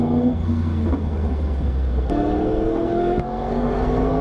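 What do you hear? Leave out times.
2021 Yamaha R1's crossplane inline-four engine running through a loud aftermarket exhaust while riding.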